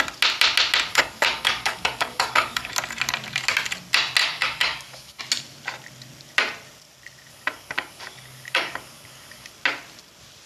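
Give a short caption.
A thin metal tool clinking against the inside of a small glass jar while stirring water into potassium ferrate.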